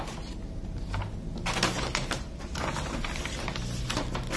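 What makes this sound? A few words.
paper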